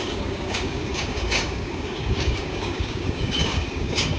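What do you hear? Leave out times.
A VR Sr1 electric locomotive hauling container wagons past, with a steady rumble of wheels on rail.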